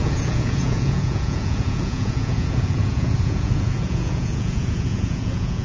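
Hitachi hydraulic excavator's diesel engine running steadily as the machine lifts its boom, a continuous low-pitched hum.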